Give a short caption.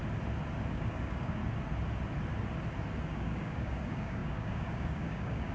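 Steady running noise of a Chinese high-speed train at speed, heard inside the passenger cabin.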